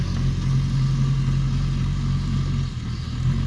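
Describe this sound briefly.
JCB backhoe loader's diesel engine running.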